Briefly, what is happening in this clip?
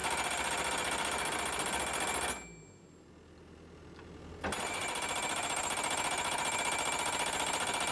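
Skid-steer-mounted hydraulic post driver hammering a wooden fence post into the ground with rapid, continuous blows.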